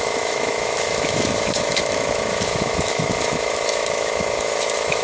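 Steady mechanical hum, most likely a boat engine running, with scattered light clicks and knocks on the wooden boat.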